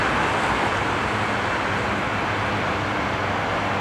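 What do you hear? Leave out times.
Rolls-Royce RB211 turbofans of a taxiing Boeing 767-300 running at low taxi power.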